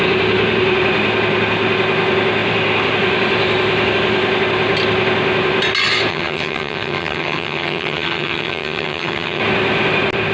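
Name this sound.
electric drill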